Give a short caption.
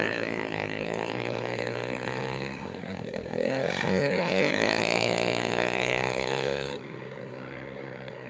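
Racing quad (ATV) engines revving hard and easing off as the quads race past, the engine note rising and falling in repeated swells.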